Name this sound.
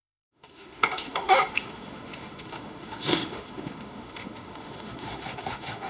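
cutlery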